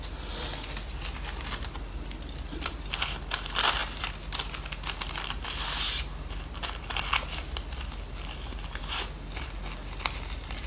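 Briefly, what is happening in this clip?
Thin kite paper rustling and crinkling in faint on-and-off bursts as hands unfold and smooth a crumpled sheet.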